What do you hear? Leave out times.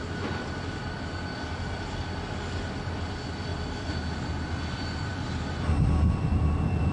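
Diesel switcher locomotive's engine running as it tows the dead steam locomotive along the yard track, with no exhaust beat from the steam engine.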